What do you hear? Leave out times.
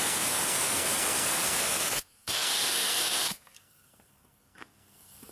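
Compressed-air undercoating spray gun with a suction bottle spraying Fluid Film rust inhibitor: two loud, steady hissing bursts.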